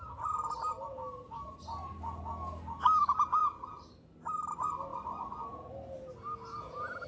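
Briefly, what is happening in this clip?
Zebra dove (local perkutut) singing.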